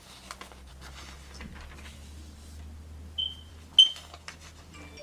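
Hands rustling and handling things while searching through prompts, over a low steady hum. Two short high-pitched beeps sound about three and a half and four seconds in; the second is the loudest sound.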